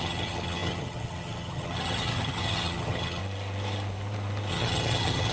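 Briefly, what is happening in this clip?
Ford Model B roadster's engine running through an open header with no muffler while driving at a steady speed. The low exhaust note holds steady.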